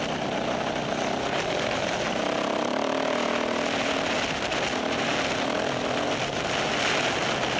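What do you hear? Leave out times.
Off-road motorcycle engine running hard under load.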